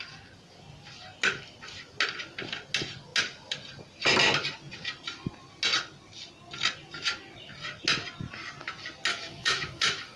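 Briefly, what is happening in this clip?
A metal knife repeatedly striking and scraping a pan while chopping cooked chicken into fine pieces.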